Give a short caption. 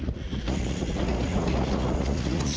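Wind rushing over the camera microphone at riding speed, mixed with mountain bike tyres rolling over dry dirt and the bike rattling and knocking over bumps and roots on a fast descent.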